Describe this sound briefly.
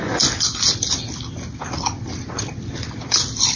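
Close-miked chewing and biting of breaded fish sticks: irregular crunches and mouth clicks, a few louder bites standing out, over a steady low hum.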